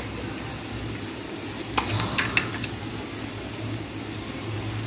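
Onions and spices cooking in oil in a wok: a faint sizzle over a low steady hum, with a few light clicks about two seconds in.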